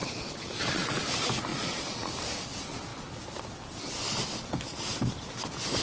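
Scratching and rubbing of a metal mesh radiator grille being worked into a car's front bumper intake by hand, with small scattered clicks and a few sharper taps near the end as its retaining clips are pushed to locate.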